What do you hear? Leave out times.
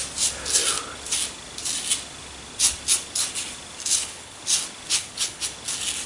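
Gillette Slim Twist double-edge safety razor scraping through lathered stubble on the cheek and neck.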